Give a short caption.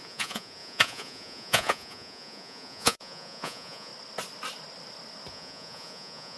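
A steady, high insect drone runs throughout.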